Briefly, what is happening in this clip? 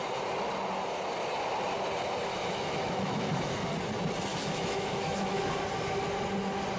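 Long freight train passing through the station at speed, its wagon wheels rumbling and clattering over the rail joints, with steady ringing tones from the wheels on the rails.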